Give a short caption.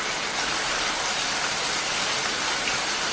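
Heavy rain falling, a dense, even hiss.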